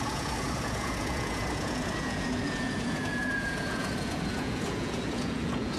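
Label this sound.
diesel train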